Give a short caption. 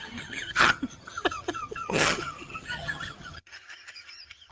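Laughter in short repeated bursts.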